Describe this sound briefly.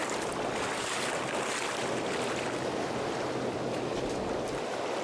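Steady rush of churning river water below a low dam.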